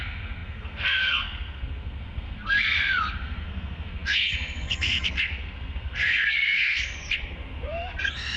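Baby macaque screaming in short, high, screechy cries, about six of them, each under a second and bending up and down in pitch: the distress cry of an infant refused the nipple by its mother.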